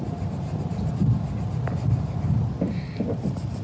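Colored pencil shading on sketchbook paper: the soft, steady scratch of the lead rubbing back and forth, with a small knock about a second in.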